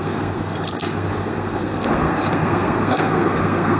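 Large steel tailor's shears cutting through cloth and piping, with a few sharp snips of the blades closing, the clearest about a second in and two more near the end.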